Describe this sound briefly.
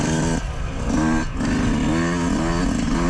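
Yamaha YZ125's 125 cc single-cylinder two-stroke engine under way, revving up and dropping back again and again as the throttle is worked, its pitch climbing with each burst and falling when it's shut off.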